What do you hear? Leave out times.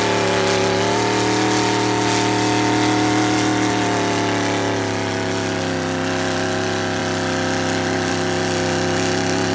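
Mud-racing pickup truck's engine running loud and steady through an upright exhaust stack, its revs swelling up briefly a few times as the truck sits stuck in the mud pit.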